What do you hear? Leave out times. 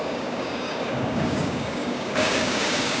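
London Underground S-stock train running over points and curved track, its wheels squealing in thin high tones that waver and glide over the train's steady rumble.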